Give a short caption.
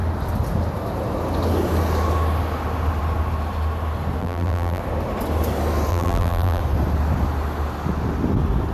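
Road traffic: vehicle engines humming and passing, the sound swelling and fading as they go by.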